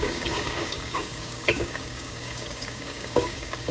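Thick-cut bacon sizzling steadily as it fries in its own rendered grease in a ceramic nonstick stock pot, with a few scrapes and knocks of a wooden spatula flipping the pieces.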